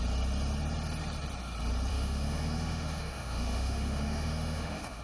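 Caterpillar D7R bulldozer's diesel engine running steadily as the machine pushes earth and trees, a deep continuous rumble that swells and eases slightly.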